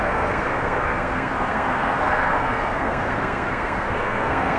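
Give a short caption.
Airbus A350's Rolls-Royce Trent XWB turbofans on landing approach.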